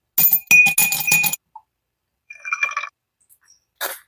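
Ice cubes dropped into an empty drinking glass: a quick run of clinks, each making the glass ring, lasting about a second. A second, quieter rattle follows about two and a half seconds in.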